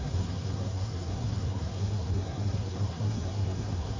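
Steady cockpit rumble and airflow rush in an Airbus A320 full flight simulator during a high-speed emergency descent, with the engines at idle and the speedbrakes extended. A low hum sits under an even hiss.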